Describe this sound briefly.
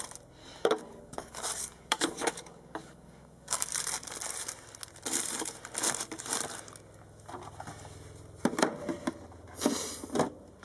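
Plastic bags crinkling and rustling as they are handled, with irregular clicks and knocks scattered throughout.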